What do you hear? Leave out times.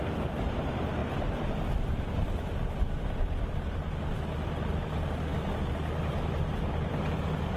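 Volvo BM ST257 combine harvester running while threshing barley: a steady low machine hum under the noise of the threshing works.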